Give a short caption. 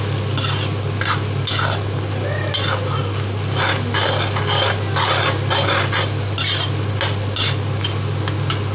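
A steel spoon stirring and scraping sliced onions and chili-spiced masala frying in mustard oil.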